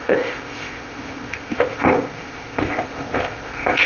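A few separate knocks and clicks of kitchen containers being handled on a tabletop: a cardboard salt canister is set down and a plastic syrup bottle is picked up. The sharpest knock comes about two seconds in.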